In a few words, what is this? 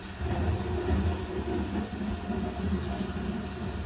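rumble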